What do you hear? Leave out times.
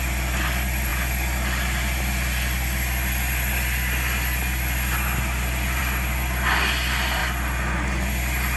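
Compact soil vacuum excavator running steadily, a deep hum with air rushing into the suction pipe as it sucks up soil. A few brief harsher bursts come as clumps of soil are drawn up the pipe.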